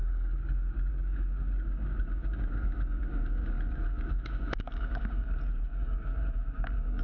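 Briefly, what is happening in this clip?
Holden Torana dirt-track open sedan racing, its engine heard from inside the cockpit, the pitch rising and falling as the driver goes on and off the throttle.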